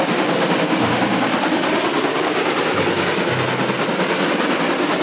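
Steam locomotive passing at speed while hauling a train, its exhaust beats running together in a loud, steady rush.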